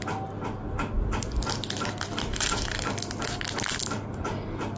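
Thin clear plastic wrapping crinkling in the hands as a ring is unwrapped, in irregular crackles with a few sharper ones about two and a half and three and a half seconds in.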